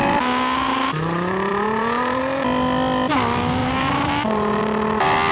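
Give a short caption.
A man imitating a revving car engine with his voice, the pitch climbing and dropping back over and over as if shifting up through the gears, before it fades out.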